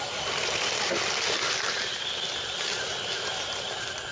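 Electric scale RC crawler trucks driving over dry leaf litter: a rustling hiss that swells about one and a half seconds in, with a few sharp clicks.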